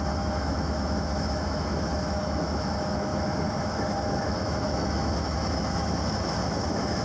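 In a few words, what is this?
diesel locomotive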